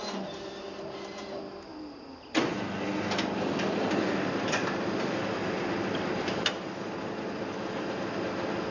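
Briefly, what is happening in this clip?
Large office copier with a finisher running a two-sided copy job.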